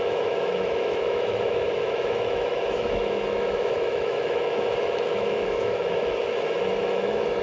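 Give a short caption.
Small electric motor on a 1/14-scale RC excavator running with a steady, unchanging whine. This is the drive for either the hydraulic pump or the suction unit.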